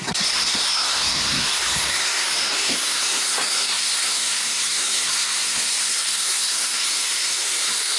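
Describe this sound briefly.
A steady high-pitched mechanical whine over a hiss.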